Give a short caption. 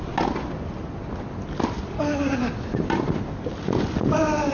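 Tennis rally on a grass court.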